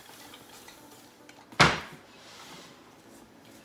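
One loud clunk of cookware being handled, about two seconds in, with a short ring after it; otherwise only faint clatter of pans and utensils.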